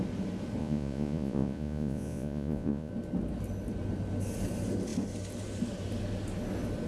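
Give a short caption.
Inside a Hakodate city tram (car 719): a steady low hum with a faint thin high tone, and brief rattles and clicks a few times.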